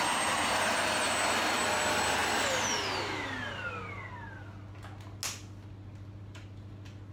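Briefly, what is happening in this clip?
Bissell CrossWave wet-dry floor cleaner switched on, its suction motor and brush roll running with a steady whine as it is pushed back and forth over a wet rug.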